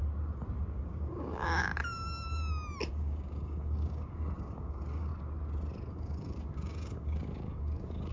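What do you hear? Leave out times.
Calico cat purring steadily while being stroked under the chin.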